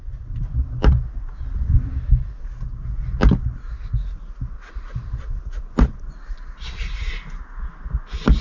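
Axe chopping firewood on a chopping block: four sharp strikes, evenly spaced about two and a half seconds apart.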